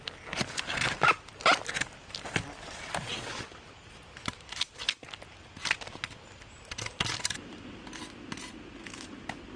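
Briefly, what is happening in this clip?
Machete blade chopping into soil and the base of a wild bamboo shoot to dig it out.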